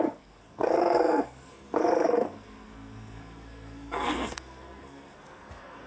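Pet crow giving three loud, drawn-out harsh calls about a second apart, the baby-like 'ogyaa' cry it repeats after its perch was replaced. A shorter, quieter call follows about four seconds in and ends in a sharp click.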